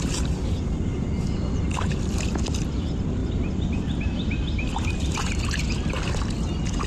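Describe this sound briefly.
Wet squelches and splashes of hands pulling rice seedlings out of muddy paddy water and of bare feet wading through it, scattered short sharp sounds.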